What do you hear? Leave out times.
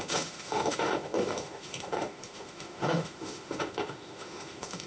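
Utility knife slitting the packing tape on a cardboard carton: a run of irregular scraping and tearing strokes.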